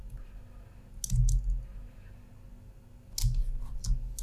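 A few short, sharp clicks and taps at a computer desk, from drawing input and shortcut keys, in two clusters: one about a second in, and a run of four from about three and a half seconds on. A faint steady hum sits underneath.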